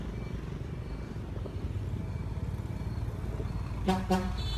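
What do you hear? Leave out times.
Street traffic rumble heard from a moving scooter.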